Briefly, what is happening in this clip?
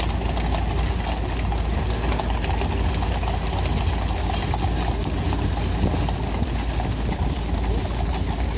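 Busy street ambience: people talking nearby over a steady low rumble, with frequent small clicks and taps.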